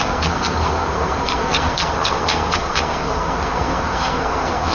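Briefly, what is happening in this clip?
Felting needle repeatedly stabbing through a ball of loose wool into a bristle felting brush.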